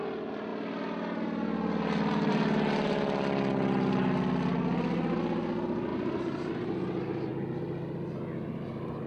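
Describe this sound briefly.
A de Havilland Canada DHC-2 Beaver's nine-cylinder Pratt & Whitney R-985 Wasp Junior radial engine and propeller flying low past.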